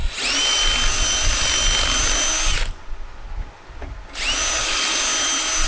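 Cordless drill reaming out slightly tight screw holes in a steel panel, with the same bit that drilled them. It runs twice for about two and a half seconds each time, quickly winding up to a steady high whine and stopping abruptly.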